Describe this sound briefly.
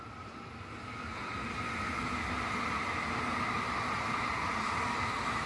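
N700-series Shinkansen passing at speed.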